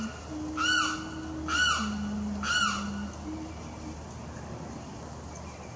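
Limpkin calling: four loud cries about a second apart, each rising and then falling in pitch, over a few lower steady tones.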